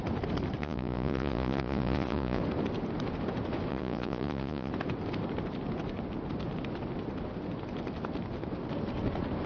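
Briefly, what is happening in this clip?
Wind and choppy harbour water heard through a GoPro Hero 2 camera's microphone: a loud, steady low rushing with many small irregular knocks.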